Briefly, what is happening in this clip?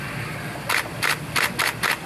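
Camera shutter firing in rapid bursts: a few single clicks.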